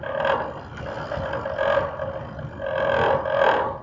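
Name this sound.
voice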